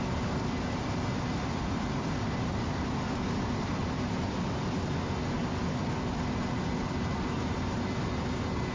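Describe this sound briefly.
Large farm harvest machinery running steadily, a continuous engine hum with a few held tones.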